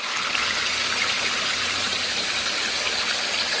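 Koi pond water splashing and trickling steadily, stirred by the circulation pumps, with a faint low hum beneath.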